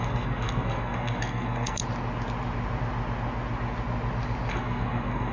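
Bubble-wrap packaging crinkling with scattered faint ticks as it is unwrapped by hand, with two sharp clicks close together about one and a half seconds in, over a steady low hum.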